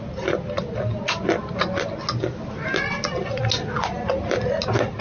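Close-up eating sounds: a person chewing and swallowing food, with a run of wet mouth clicks and smacks, and a brief high squeak about three seconds in.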